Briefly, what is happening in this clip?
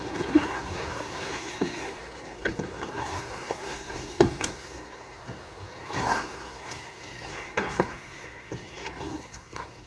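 Mutton liver frying with a steady sizzle in a steel pot while a wooden spoon stirs it, with scattered knocks of the spoon against the pot.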